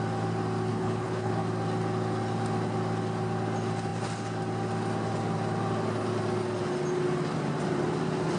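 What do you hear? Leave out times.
Interior of a 2006 Orion VII diesel transit bus cruising on a highway: the Cummins ISL diesel engine and Allison B400R driveline hum steadily.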